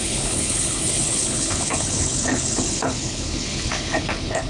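A steady hiss, with a few light metallic clicks and knocks as the rod and pin fitting of the stern platform's electric actuator are handled.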